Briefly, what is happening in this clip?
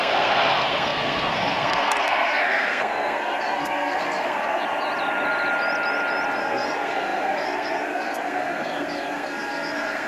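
Jet airliner engines throughout.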